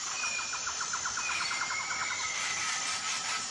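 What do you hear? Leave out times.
Outdoor nature ambience.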